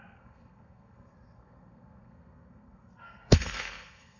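A single shot from a Savage .22 Long Rifle rifle about three and a half seconds in: one sharp crack that dies away in under a second.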